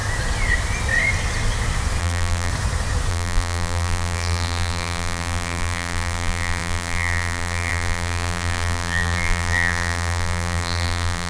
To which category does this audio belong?
Soundscapes > Nature